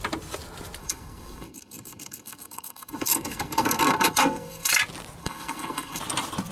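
Ratcheting spanner clicking as it turns the nut on a threaded-rod bush press tool, drawing a new rubber bush into a front suspension wishbone housing. A few light metal clicks at first, then a louder run of clattering clicks from a little under halfway through.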